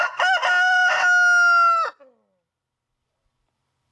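A rooster crowing loudly: a few short, choppy opening notes, then one long held note that cuts off about two seconds in.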